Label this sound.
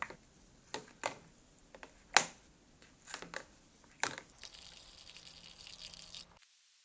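metal parts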